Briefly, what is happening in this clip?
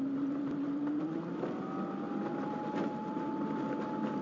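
Daihatsu Feroza's engine running and tyre noise on a rough road, heard from inside the cabin while driving.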